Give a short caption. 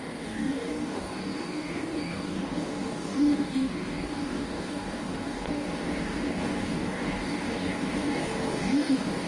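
Creality CR-X 3D printer running a print.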